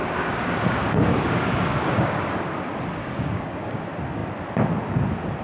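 Two sharp firework shell bursts, one about a second in and one near the end, each trailing off in a low rumble, over a steady rushing noise.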